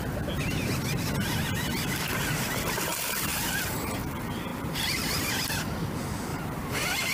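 Hooked bass splashing at the water's surface in several short bursts, starting about two and a half seconds in.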